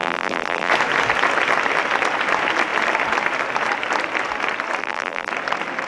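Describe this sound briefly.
A large street crowd applauding.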